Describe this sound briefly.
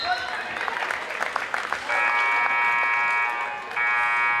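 Basketball being played on a hardwood gym court: sneakers squeak and a ball bounces, with voices calling in a large echoing hall.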